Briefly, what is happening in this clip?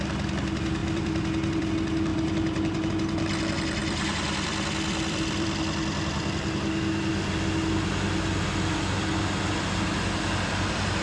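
A motor vehicle's engine running steadily under constant road noise.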